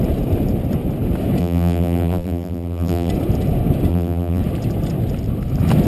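Riding noise from a mountain bike going fast down a dirt trail: wind buffeting the bike-mounted camera's microphone and tyre rumble, with a few faint clicks. It grows louder about five and a half seconds in.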